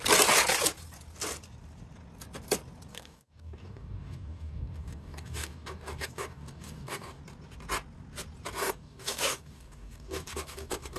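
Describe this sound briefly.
Corrugated cardboard being handled, pressed and cut with a utility knife.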